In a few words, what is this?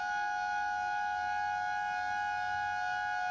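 siren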